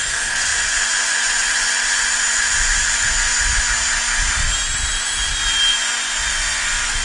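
Milwaukee 10-inch circular saw fitted with a West System scarfing jig, running steadily as it cuts a tapered scarf along the edge of a plywood sheet, a steady high whine over the blade noise.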